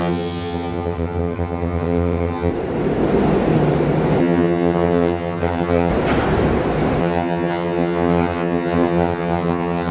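New York City subway train moving along the station platform: a short hiss about half a second in, then the steady rumble of the cars rolling past, with a single sharp click a little past the middle.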